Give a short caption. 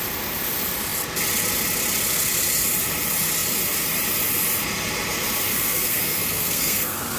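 Shoe-repair finishing machine's abrasive sanding belt running steadily with a motor hum, while cork from a Birkenstock footbed is sanded against it, giving a continuous rubbing hiss. The tone of the sanding shifts several times as the sandal is moved on the belt.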